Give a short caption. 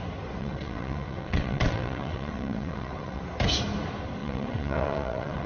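Boxing-gloved punches landing on a hanging heavy punching bag.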